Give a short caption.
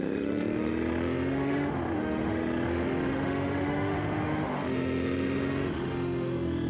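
Royal Enfield Interceptor 650's parallel-twin engine through Lextek slip-on exhausts with the baffles removed, accelerating hard through the gears. The note rises, dips at each of four upshifts.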